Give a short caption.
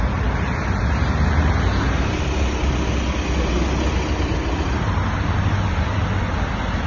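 Car engines running with a steady rumble and road noise, recorded on a phone's microphone.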